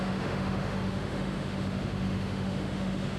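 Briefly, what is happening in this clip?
A vehicle engine running at a steady speed, a constant hum under the noise of road and wind.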